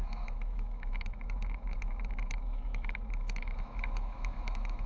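Wind buffeting the microphone of a camera riding on a moving bicycle, a steady heavy rumble, with frequent irregular sharp clicks and rattles as the bike rolls over the road surface.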